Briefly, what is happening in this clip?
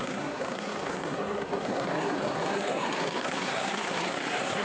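Small go-kart engines running as karts lap the track.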